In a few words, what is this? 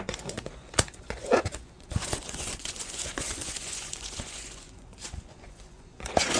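plastic wrap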